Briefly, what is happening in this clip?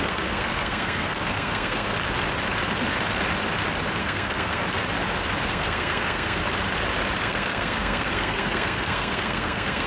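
Steady hiss of background noise.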